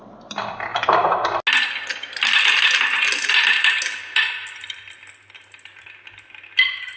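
Glass marbles rolling and clattering together around a wooden spiral track and along a wavy wooden chute, a dense rattle of many small clicks that thins out past the middle. A ringing clinking with steady high tones starts near the end.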